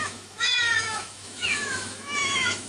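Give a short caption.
Cats meowing in a YouTube video played through a laptop speaker.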